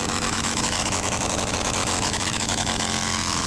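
Harley-Davidson Roadster's air-cooled 1200 cc V-twin engine running steadily while riding, with wind rushing over the microphone.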